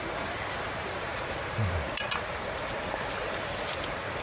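Steady rush of flowing stream water, with two sharp clicks close together about two seconds in and a brief low voice sound just before them.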